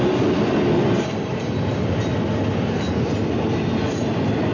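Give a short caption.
Double-stack intermodal freight train rolling past: a steady rumble of steel wheels on rail, with clicking as the wheels run over rail joints.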